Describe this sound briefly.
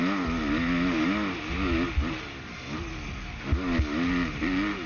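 Kawasaki KX250F's single-cylinder four-stroke engine revving up and down repeatedly as the motocross bike is ridden hard on a dirt track.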